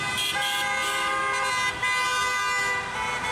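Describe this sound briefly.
Car horns from passing freeway traffic, many at different pitches, overlapping in long and short blasts one after another over the steady rush of heavy traffic. The drivers are honking in support of protest signs.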